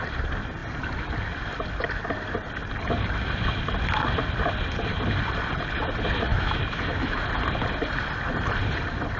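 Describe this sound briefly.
Choppy lake water slapping and splashing against a kayak's hull, with irregular sharp splashes over a steady rush of water.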